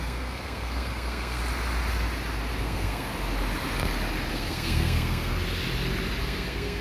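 Street background noise: traffic going by, with a low steady rumble of wind on the microphone. A faint engine tone rises out of it about four and a half seconds in and falls away near the end.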